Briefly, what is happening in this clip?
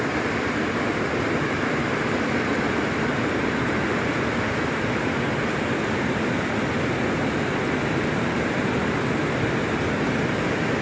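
Heavy rain pouring down steadily, a dense even hiss that holds without letup.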